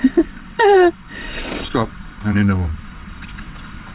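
Short wordless voice sounds: a brief high 'ooh' falling in pitch about a second in, a breathy rush, then a low 'mm' as the man bites into his sandwich.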